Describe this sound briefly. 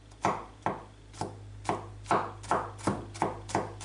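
Chef's knife finely chopping garlic on a wooden cutting board.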